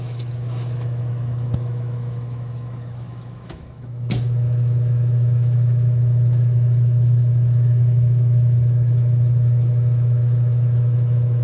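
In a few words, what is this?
sheet pan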